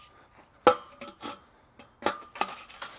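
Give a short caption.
Metal carport frame tubes clanking and clinking as its legs are fitted into the arches: a string of sharp metallic knocks.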